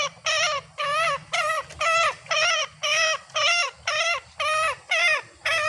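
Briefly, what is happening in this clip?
Male green junglefowl calling.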